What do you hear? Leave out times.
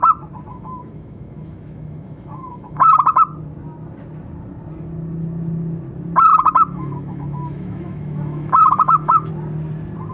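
Zebra dove (perkutut) cooing.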